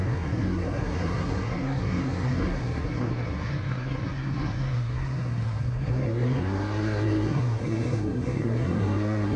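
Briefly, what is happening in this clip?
ATV engine running as it is ridden through deep mud, the pitch climbing and dropping several times as the throttle is opened and eased off.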